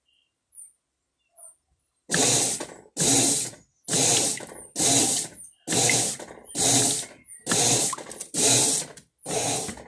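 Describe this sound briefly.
Electrolux 12 kg top-loading washing machine agitating a load of water and clothes.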